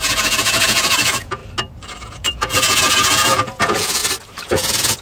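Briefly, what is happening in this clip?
Wire brush scrubbing a wet, rusty machete blade in a basin of water in quick back-and-forth strokes, with the water splashing.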